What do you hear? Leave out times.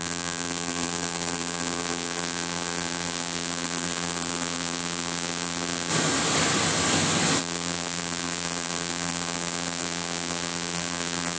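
Steady rushing of the electric cooling blower under a cast-on-strap mould table, air blowing to cool the freshly cast lead straps, with a few faint metal knocks.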